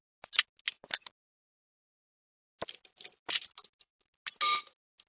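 Scattered light metallic clicks and clinks as drill bits are handled and swapped in a milling machine's drill chuck, with a quiet pause in the middle.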